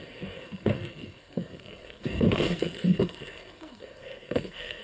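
Footsteps and rustling in dry leaves and brush as a player moves and crouches into cover, in short irregular bursts, the loudest about two and a half seconds in.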